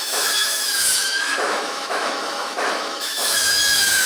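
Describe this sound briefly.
Meat band saw running with a steady hum.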